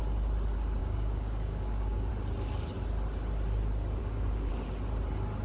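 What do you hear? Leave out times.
Motorboat running under way, with water rushing past the hull and wind on the microphone.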